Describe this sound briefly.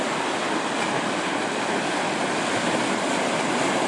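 Sea surf washing in over shoreline boulders: a steady rush of breaking waves that swells and eases.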